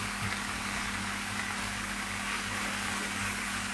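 Dandelion greens with onion and garlic sizzling steadily as they fry in oil in a pan, stirred with a wooden spatula, over a steady low hum.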